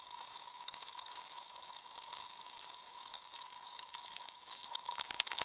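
Dungeness crabs at a baited crab trap, heard underwater: a dense, faint crackle of small clicks and scrapes, with a burst of sharper clicks near the end. A faint steady tone runs underneath.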